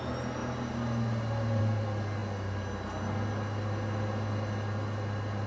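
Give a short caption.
Tracked all-terrain vehicle running.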